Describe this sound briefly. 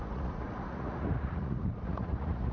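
Motorcycle riding through city traffic: steady engine and road noise with surrounding traffic.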